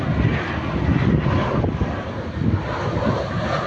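Twin jet engines of an Airbus A320-family airliner on final approach with landing gear down, a steady rushing rumble of engine and airframe noise.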